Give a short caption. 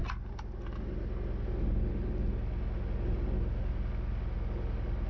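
A steady low rumble under small clinks and rattles of hand tools and chain as wiring connections are worked loose on a boat's inboard engine.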